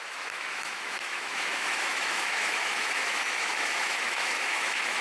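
Large seated audience applauding: a few separate loud claps at first, swelling within about two seconds into full, steady applause.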